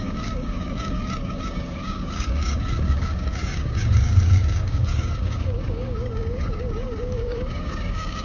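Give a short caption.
Radio-controlled Mercedes 6x6 scale crawler's electric motor and gears whining, rising and falling in pitch, with tyres grinding over dirt and stones.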